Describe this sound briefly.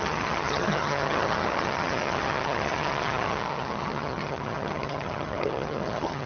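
Stream water rushing steadily over and between rocks.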